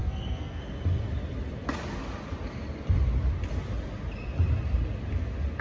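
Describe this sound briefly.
Badminton rally.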